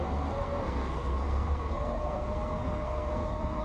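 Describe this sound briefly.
Propane clamp-truck forklift running as it drives: a low engine rumble under a thin, steady, slightly wavering whine.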